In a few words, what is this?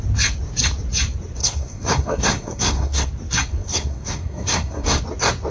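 knife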